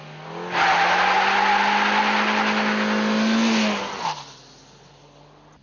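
Ford EcoSport going past at high speed. Its engine note and road and wind rush build loud for about three seconds, then the engine pitch drops suddenly as it goes away, leaving a quieter hum.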